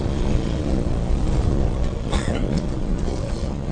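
MBTA subway train running, heard from inside the front car: a steady low rumble of wheels on rail, with a brief sharp clank about two and a half seconds in.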